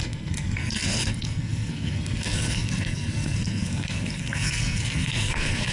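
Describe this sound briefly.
Washed, drained jeerakasala rice sizzling softly in hot ghee and oil in a pot, with a few short louder hisses and light clicks.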